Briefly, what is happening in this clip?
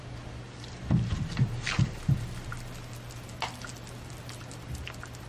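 A dried instant noodle block is set into a clay pot of water.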